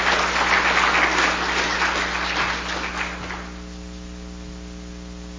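Congregation applauding, tapering off and stopping about three and a half seconds in, leaving a steady hum.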